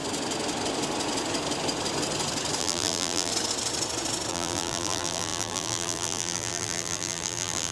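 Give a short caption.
Engine idling steadily.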